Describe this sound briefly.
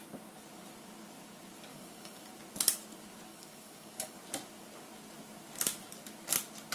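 Sharp, irregular clicks and taps of small hand tools and screws or parts being handled while assembling an RC model truck's suspension, over a faint steady hum.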